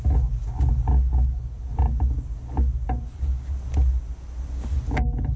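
Footsteps walking over dry fallen leaves and grass, with short crunches and knocks several times a second from the steps and the swinging disc golf bag, over a steady low rumble of movement against the body-worn microphone.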